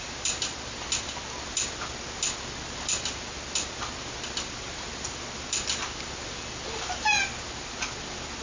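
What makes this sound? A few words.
cat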